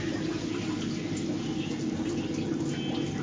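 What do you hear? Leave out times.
Water running steadily into a fish tank.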